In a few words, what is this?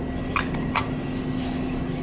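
camp stove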